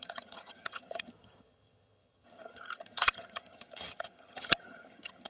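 Household objects being handled and moved: irregular knocks, clicks and rustling as things are picked up and shifted in a wooden cabinet, with a sharp knock about four and a half seconds in.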